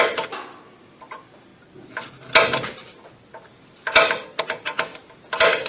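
Spring-loaded automatic center punch snapping against a broken steel bolt, sharp metallic clicks with a short ring. It marks the bolt's centre for drilling out. Two clicks come a few seconds apart, then several more follow in quicker succession over the second half.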